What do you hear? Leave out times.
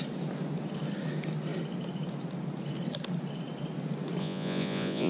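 Small birds chirping, two series of quick falling notes, over a steady low background hum.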